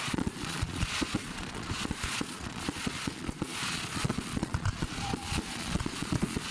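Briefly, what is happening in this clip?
Fireworks display going off in a dense, rapid barrage.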